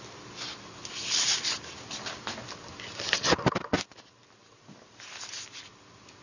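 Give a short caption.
Steel parts of a folding shovel clicking and clinking as its head and securing nut are worked.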